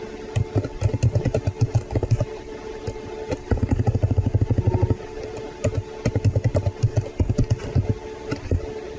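Computer keyboard typing: quick keystrokes in several short bursts with pauses between them.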